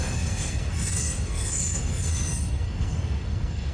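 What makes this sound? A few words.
train wheels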